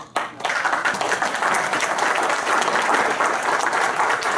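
Audience applauding: a few separate claps, then dense, steady clapping from about half a second in.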